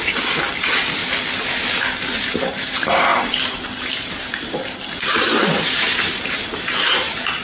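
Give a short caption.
Close-up wet eating sounds of a person biting, sucking and chewing soft braised pork knuckle skin and meat, in irregular bursts of smacking and slurping.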